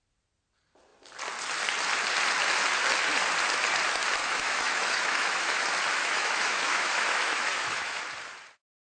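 Audience applauding. It starts out of silence about a second in, swells quickly to a steady, full round of clapping, and cuts off abruptly near the end.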